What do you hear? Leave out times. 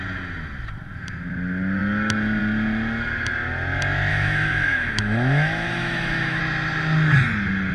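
Turbocharged Yamaha SRViper MTX snowmobile's three-cylinder four-stroke engine revving up and down repeatedly while pushing through deep powder.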